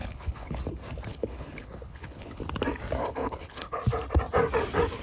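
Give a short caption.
Dogs panting close to the microphone.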